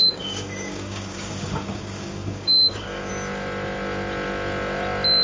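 Refrigerator door-open alarm beeping: three short, high beeps about two and a half seconds apart, over a low steady hum.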